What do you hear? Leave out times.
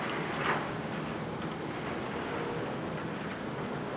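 Powerboat engines running at low speed, a steady rumble with the rush of water around the hulls.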